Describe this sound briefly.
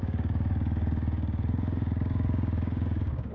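Motorcycle engine running under way on a rough dirt road, heard from the rider's seat.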